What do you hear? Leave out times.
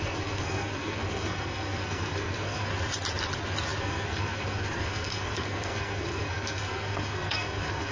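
Freshly air-fried chicken wings sizzling in the hot fryer basket over a steady low hum, with a few light clinks of a metal spoon against the basket as honey is spooned over them.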